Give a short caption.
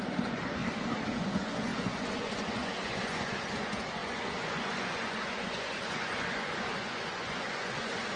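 Miniature ride-on class 31 locomotive and its riding car running along the track: a steady rolling rumble of wheels on rail with frequent small clicks.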